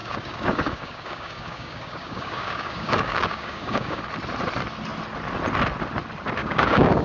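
Wind buffeting the microphone through the open window of a moving vehicle, in uneven gusts that are strongest near the end, over a steady rush of road and engine noise.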